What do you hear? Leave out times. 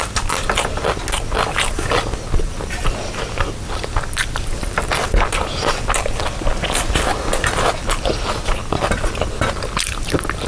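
A person biting and chewing a mouthful of chicken curry and rice, eaten by hand. The mouth sounds come as a steady run of small clicks.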